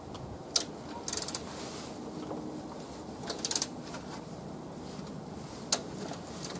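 A few sharp metallic clicks and two short bursts of rapid ticking from hand work at a snowblower engine's oil drain plug, over a steady low background hiss.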